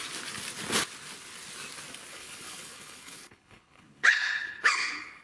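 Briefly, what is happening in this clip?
Cellophane bag crinkling and rustling as a kitten plays in it, close to the microphone.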